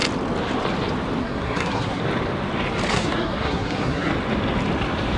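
Four Winns H200 bowrider's MerCruiser 4.3-litre V6 sterndrive running at speed on open water, a steady low drone heard from a distance under heavy wind noise on the microphone and the wash of water.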